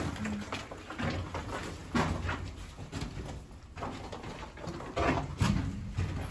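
Pigeons cooing in an abandoned concrete building, mixed with irregular scuffs and knocks.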